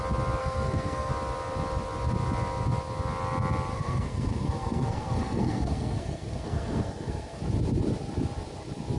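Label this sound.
kite flute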